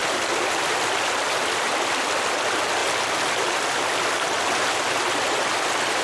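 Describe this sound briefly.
Mountain stream rushing over rocks and boulders in small rapids, a steady even rush of water.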